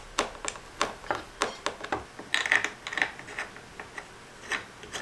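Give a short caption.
Wood screws driven by hand with a screwdriver through steel hinges into plywood: a long run of sharp clicks and wooden knocks.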